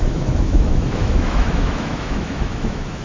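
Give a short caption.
Heavy rain falling steadily through a thunderstorm.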